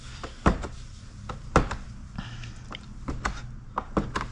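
Squeegee working paint protection film down onto bumper trim: a series of irregular short taps and clicks as it is pushed up in short strokes and lifted off, over a steady low hum.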